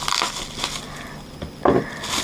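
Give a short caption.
Clear plastic and bubble-wrap packing crinkling and crackling as hands pull it open to unwrap a fishing lure. It comes in irregular bursts.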